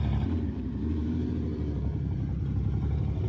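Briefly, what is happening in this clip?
Nissan Silvia S15 drift car's swapped 2JZ straight-six running at low revs as the car is driven out.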